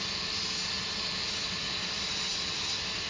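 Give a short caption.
Hand saw cutting through a 2-inch plastic water pipe.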